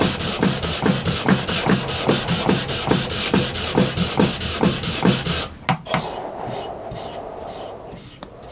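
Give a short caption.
Sanding a walnut and maple bottle holder by hand, with its brass pins being taken flush.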